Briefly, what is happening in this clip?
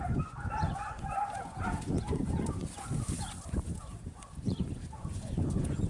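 Chickens clucking in repeated runs of short notes, over a low, uneven rumble.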